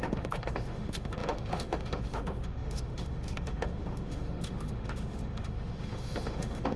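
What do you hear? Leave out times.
Close-up chewing and crunching of a breaded spicy chicken sandwich: many small crisp crackles and clicks, over a steady low hum of the car's cabin.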